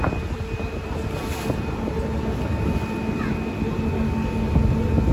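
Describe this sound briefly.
Steady drone of a passenger ferry's engine under wind and water noise.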